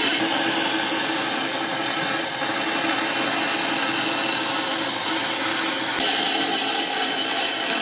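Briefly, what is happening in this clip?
A power tool working wood.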